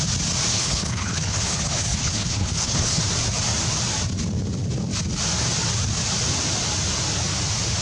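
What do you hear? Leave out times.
Steady low rumbling noise with a high hiss, like wind buffeting the microphone.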